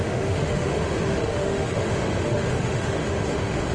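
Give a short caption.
Freight train cars rolling past on steel rails, a steady rumble and rush of wheels on track with no breaks.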